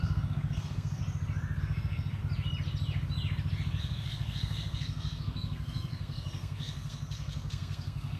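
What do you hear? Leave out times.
Several small birds chirping and calling over one another, with a few short falling whistles.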